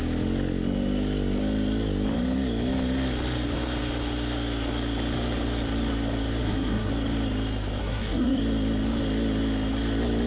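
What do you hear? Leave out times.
BMW R1250GS Adventure's boxer-twin engine running under way on a dirt trail, heard from on the bike, its pitch rising and falling with the throttle.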